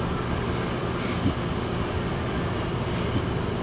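Steady low hum of an idling vehicle engine, with nothing else standing out.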